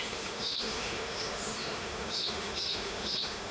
Recorder placed in garden tree in amongst bees. Birds in the background.
England, United Kingdom, 16 June 2022